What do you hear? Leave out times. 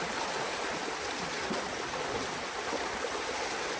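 Pond water rushing and churning through a breach cut in a beaver dam as it drains: a steady, noisy rush of flowing water.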